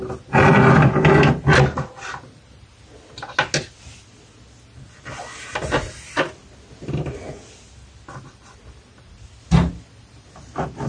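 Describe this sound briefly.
Plastic toy horse figures, trailer and stable pieces being handled on a tabletop: scattered clicks, taps and rubbing, with one sharp click and, a little later, a louder rustling clatter.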